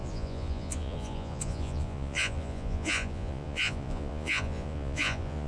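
A woman breathing out in short, sharp huffs while dancing, in a steady rhythm of about one every 0.7 seconds, starting a little over two seconds in.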